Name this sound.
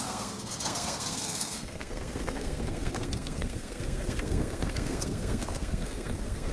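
mountain bike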